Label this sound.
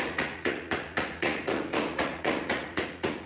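hammer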